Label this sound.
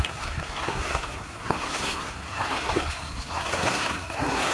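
wading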